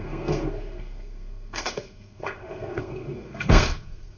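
Kitchen handling sounds: a short rustle, then two sharp knocks about two seconds apart, the second the loudest, as things are picked up and set down or a cupboard is shut.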